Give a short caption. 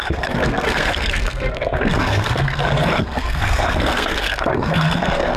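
Sea water rushing and splashing against an action camera mounted low on a moving boat's hull, with bubbling gurgles as the lens dips under the surface.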